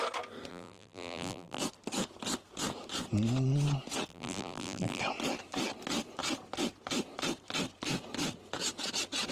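Farrier's rasp filing over a horse's shod hoof wall in quick, even strokes, smoothing the folded nail clenches flush so no sharp edges are left. A short, low voice-like sound about three and a half seconds in is the loudest moment.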